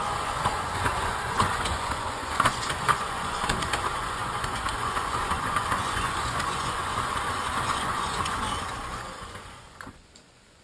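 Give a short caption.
Large-scale model train running along its track, heard from a camera riding on it: a steady running hum with scattered clicks and clacks from the wheels on the rails.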